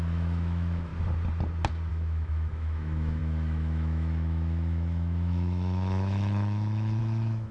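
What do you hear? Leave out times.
Stage 3 Ford Fiesta ST's turbocharged four-cylinder running through a catless downpipe and a 3-inch MBRP catback with a Flowmaster muffler, on the move.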